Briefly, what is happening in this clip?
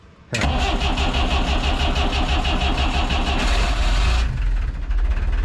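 Lifeboat's inboard diesel engine starting.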